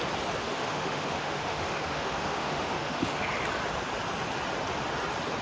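Steady rush of a creek running over rocks, with a single brief click about three seconds in.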